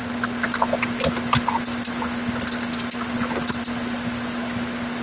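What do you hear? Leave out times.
Computer keyboard keys clicking faintly in short, irregular runs of typing.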